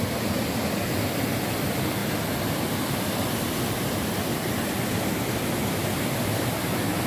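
Wide, low waterfall and the rapids below it rushing, a steady, unbroken roar of water.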